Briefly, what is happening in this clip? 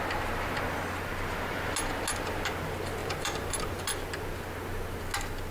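Ratchet wrench clicking as the oil drain plug is tightened back into the oil pan: a dozen or so sharp, faint clicks at irregular spacing, over a faint steady low hum.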